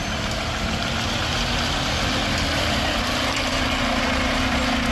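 Mack MRU front-loader garbage truck's diesel engine running as the truck drives slowly up and turns, growing slightly louder as it nears, over a steady hiss.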